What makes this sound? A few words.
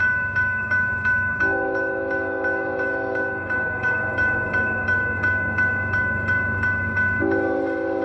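crossing bell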